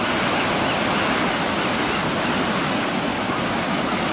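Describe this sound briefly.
Pacific surf breaking on rocks, a steady rushing wash of waves that swells and ebbs without a pause.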